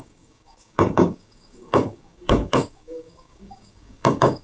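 A pen tapping and knocking against a writing board as a word is written: about eight short, sharp knocks, several in quick pairs.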